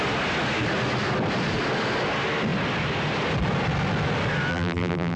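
Train wreck: a loud, continuous rumbling crash of railway cars with a few sharp impacts, dying away at the very end.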